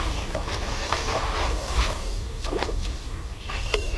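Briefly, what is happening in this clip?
Water splashing and lapping at the side of a fishing boat as a lure is worked near the surface, with scattered light clicks over a steady low wind rumble on the microphone.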